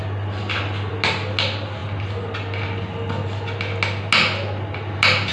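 Kitchen knife knocking on a cutting board as green chilies are cut: sharp knocks at uneven intervals, the two loudest near the end, over a steady low hum.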